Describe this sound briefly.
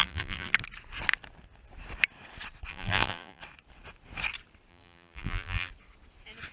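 Footsteps on soggy wet grass and mud, with the knocks and rubbing of a body-worn camera, coming in uneven clumps.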